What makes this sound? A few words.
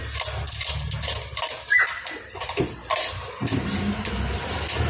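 handling noise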